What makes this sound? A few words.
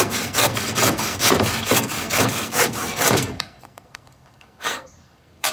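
hand saw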